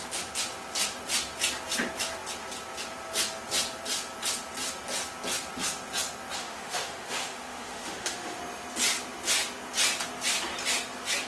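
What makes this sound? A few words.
fish scaler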